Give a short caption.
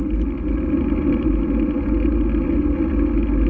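Steady rumble of wind and tyre noise on a GoPro carried along asphalt on a bicycle, dull and lacking in treble, with no changes in speed.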